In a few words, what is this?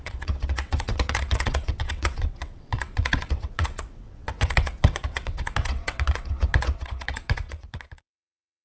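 clicking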